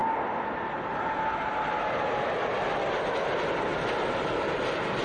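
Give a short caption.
Boeing 787 Dreamliner's twin turbofan engines at takeoff thrust as the jet rotates and lifts off. They make a loud, steady roar.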